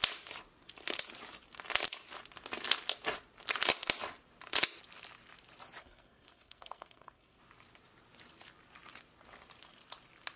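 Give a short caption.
Hands squishing and stretching a thick marshmallow floam slime full of foam beads, making an irregular string of sharp bubble pops and crunches.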